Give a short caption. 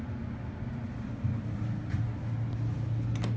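Westinghouse hydraulic elevator: the car doors shut with a thud.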